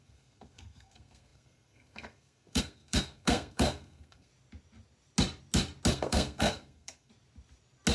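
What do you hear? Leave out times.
Repeated hammer blows striking a Bissell handheld vacuum cleaner.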